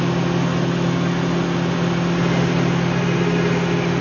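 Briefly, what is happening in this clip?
Mazak Integrex I-150 mill-turn CNC machine running: a steady hum with a hiss of coolant as a small eighth-inch end mill refines the shape of a flintlock tumbler.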